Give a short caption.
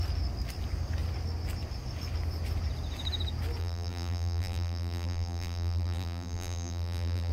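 Insects trilling steadily in a high, rapidly pulsing chirp, with a few short higher chirps, over a constant low rumble and scattered light footstep clicks.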